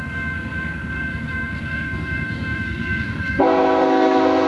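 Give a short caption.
Lead GE ES44AC locomotive of a BNSF freight train sounding its air horn in the grade-crossing pattern: two long blasts, one short.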